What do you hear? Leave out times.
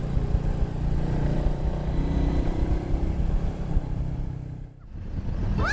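Royal Enfield Meteor 350 single-cylinder engine running while riding, with wind on the microphone.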